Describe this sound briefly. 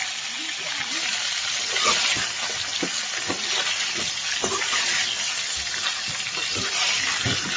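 Pork and potato pieces frying in oil in a turmeric curry base, a steady sizzle with scattered scrapes and knocks of a spoon stirring them in the pan.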